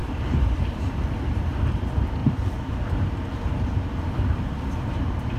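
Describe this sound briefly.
Running noise inside a Tama Monorail straddle-beam train between stations: a steady low rumble of its rubber tyres on the concrete guideway, with a faint steady hum over it.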